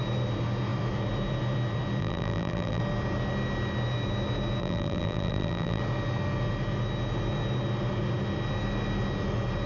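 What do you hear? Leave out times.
Helicopter in flight heard from inside the cabin: a steady turbine whine over the low thrum of the rotor.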